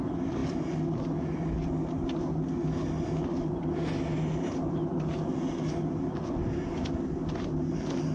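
Steady low hum of motor traffic, with a few held low tones.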